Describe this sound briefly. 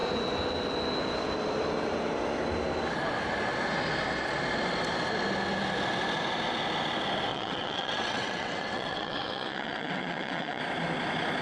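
Diesel-truck engine sound from radio-controlled model fire trucks, running steadily and changing pitch and character a few times.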